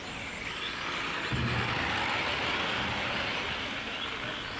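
Electric 1/8-scale on-road RC race cars running on an asphalt track, a steady hiss of motors and tyres that swells about one and a half seconds in. A low rumble starts at the same moment.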